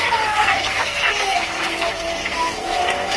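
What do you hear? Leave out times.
Water from a Maytag front-load washer's drain hose pouring in a steady stream into a shallow pan, splashing as the pan fills. The washer is being emptied by hand because it will not drain on its own (error code F9 E1).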